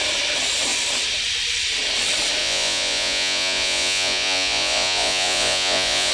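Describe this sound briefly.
1/6 scale FMS Jimny RC crawler driving over a dirt trail.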